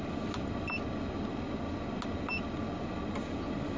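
Two short key beeps from an Autel MD802 scan tool, each just after a click of its keypad, about a second and a half apart, over a car engine idling steadily.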